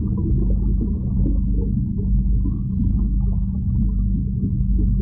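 Underwater pool sound picked up by a submerged camera: a steady, muffled low rumble with a constant hum and scattered faint clicks.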